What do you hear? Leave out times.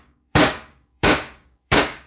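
Small mallet tapping a rear main oil seal into a small-block Chevy 350's aluminium rear seal retainer.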